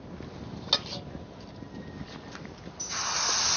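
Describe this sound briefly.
Metal spatula and utensils clinking and scraping a few times.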